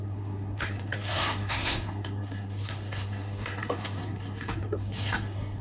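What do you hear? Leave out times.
Plastic packaging of sliced cheese crinkling and rustling as a slice is pulled out, in a scatter of short crackles and clicks, over a steady low hum.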